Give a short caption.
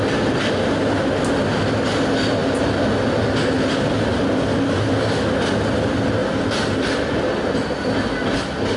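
Passenger train running on the rails, heard from inside a coach, with a steady rumble of wheels and scattered sharp clicks from the track.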